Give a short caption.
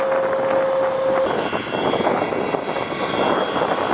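Airbus A320neo airliner taxiing, its Pratt & Whitney geared turbofan engines running at low thrust with a steady hum and a held mid-pitched tone.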